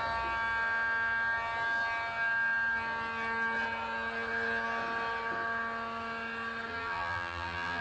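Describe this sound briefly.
Metabo heat gun running steadily, its fan motor giving an even whine that swells a little in level now and then, as it heats window tint film on car side glass.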